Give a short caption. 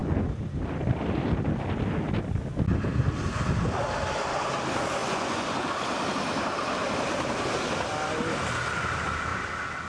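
Narrow-gauge diesel train passing close by and fading away as it recedes, with wind on the microphone.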